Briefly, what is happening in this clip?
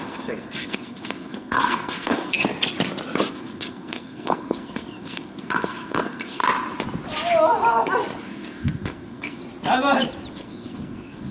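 Pickleball rally.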